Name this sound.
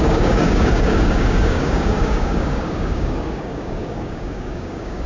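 ambient noise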